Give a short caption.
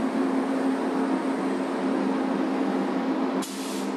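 Gravity-feed automotive paint spray gun hissing as it sprays a car bumper.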